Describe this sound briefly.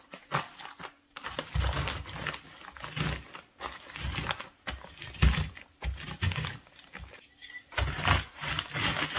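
Clear plastic zip-top bag crinkling as peanut butter cookies are handled into it, with scattered crackles.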